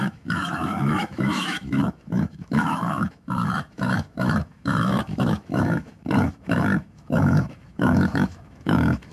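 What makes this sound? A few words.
wild boar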